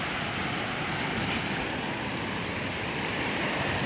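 Steady wash of ocean surf breaking on the beach, with a few faint clicks.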